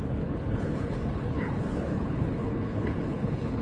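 Oslo metro (T-bane) train running, heard from inside the carriage: a steady low rumble of wheels on the rails.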